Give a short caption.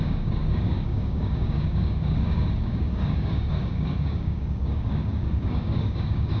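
Norfolk Southern mixed freight train's cars rolling past: a steady low rumble of wheels on rail with faint irregular clacks.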